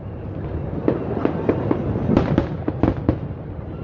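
Aerial fireworks shells bursting: an irregular string of sharp bangs over a continuous rumble, the loudest of them about halfway through.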